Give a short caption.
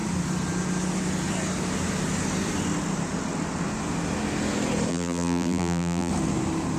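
Road traffic on a main road.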